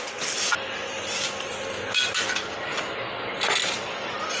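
Several sharp metallic clinks and taps of metal parts being knocked or handled, the loudest a pair a little after one and a half seconds in, over a faint steady hum.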